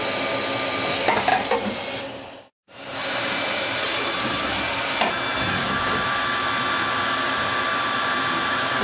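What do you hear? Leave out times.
Citizen Cincom M16VIII Swiss-type CNC lathe running: a steady whirring with several high, held tones.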